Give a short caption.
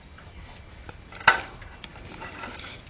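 Knocks and clatter on a metal dog cage.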